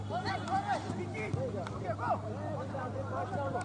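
Several voices shouting and calling over one another at a football match, over a steady low hum. A single sharp knock about one and a half seconds in.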